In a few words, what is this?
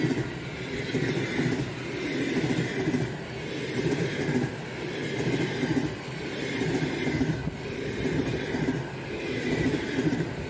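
passenger train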